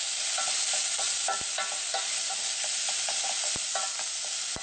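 Chopped red onions frying in oil in a stainless steel saucepan, really sizzling, while being stirred, with short clinks and a few sharp clicks against the pan over a steady sizzle. The onions are being fried until they turn brown, meant to caramelize on a low heat.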